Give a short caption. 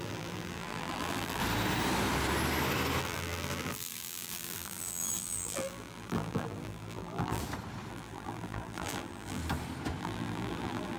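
Heil rear-loader garbage truck at work.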